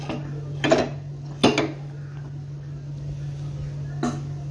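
Metal spoon clinking against a steel cooking vessel while stirring scrambled egg and capsicum fry: a few sharp clinks, two close together in the first two seconds and two more near the end, over a steady low hum.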